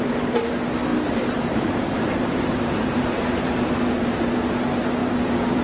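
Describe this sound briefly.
Shrink-wrapping machine running: the heat shrink tunnel's air blower gives a steady whoosh with a steady hum under it, and a few faint clicks.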